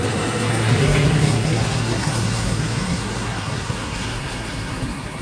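A steady engine-like hum with a noisy wash over it, swelling about a second in and then slowly fading.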